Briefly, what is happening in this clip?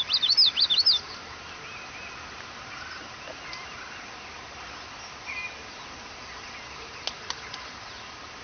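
Tree swallow twittering.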